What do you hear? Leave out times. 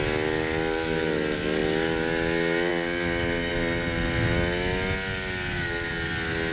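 Speedway bike's 500 cc single-cylinder engine running hard on a dirt track.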